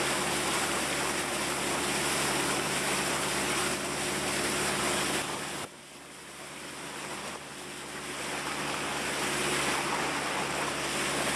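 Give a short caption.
Steady engine hum of a riverboat under way, under a loud rush of water and wind.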